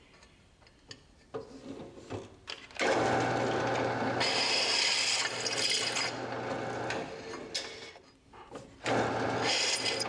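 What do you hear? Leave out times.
Drill press drilling out the old rivet holes in the stock BMW rotor hat to 6 mm, running in repeated bursts with a steady motor hum under the cutting noise.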